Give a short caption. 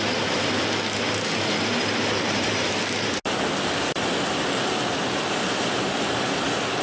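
Textile spinning and spool-winding machines running in a wool mill.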